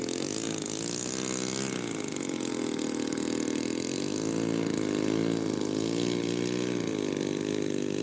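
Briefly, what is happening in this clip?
Radio-controlled model airplane's engine running in flight.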